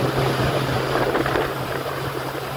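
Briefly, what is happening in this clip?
Steady low hum of a large cruise ship under way, with the rush of its churning wake and wind buffeting the microphone in uneven gusts.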